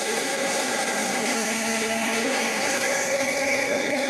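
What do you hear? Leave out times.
Several sidecarcross outfits' motocross engines revving up and down, overlapping one another.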